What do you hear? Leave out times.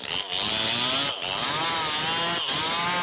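Stihl MS 381 two-stroke chainsaw cutting into a standing tree trunk at high revs, its engine note wavering under the load of the cut.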